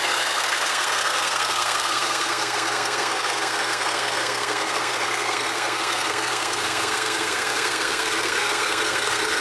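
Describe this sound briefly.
Small battery-powered electric motor in a 1960 Ideal Astro Base toy running steadily with a mechanical whir and a low hum.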